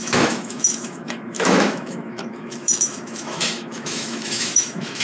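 A cat wand toy with foil streamers jingling and rattling as it is shaken. There are short high pings and clicks here and there, and a few louder brushing noises in the first half.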